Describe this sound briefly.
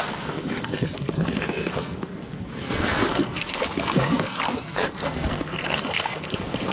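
Wind buffeting the microphone on an open fishing boat, a rushing noise that swells and dies back in gusts.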